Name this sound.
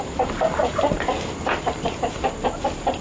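chicken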